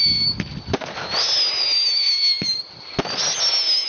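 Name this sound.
firework cake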